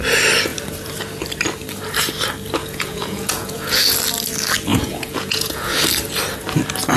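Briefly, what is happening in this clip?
Close-up chewing and biting of roasted goat rib meat, with many small clicks and wet mouth noises.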